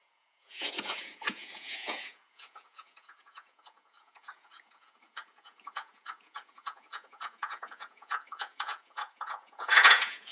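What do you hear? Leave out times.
Hand socket ratchet clicking in runs of quick, even ticks as a hood hinge bolt is backed out.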